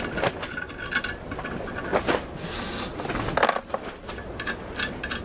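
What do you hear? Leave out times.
Ratcheting wrench clicking in quick runs as nuts are backed off an intake manifold, with a few louder metal clinks in between.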